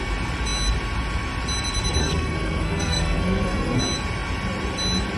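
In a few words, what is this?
therapy laser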